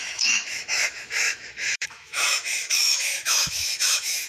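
A person's breathy puffs of breath in quick succession, about two a second, like panting.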